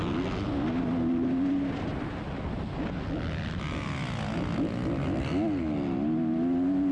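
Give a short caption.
Honda CRF230 dirt bike's four-stroke single-cylinder engine revving hard as it is ridden around a motocross track, its pitch climbing and falling over and over through the gears. A few times the throttle is briefly shut off.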